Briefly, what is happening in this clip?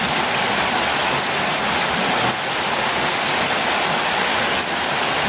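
Water of a small waterfall pouring over a rock ledge into a pool: a steady, unbroken rush and splash.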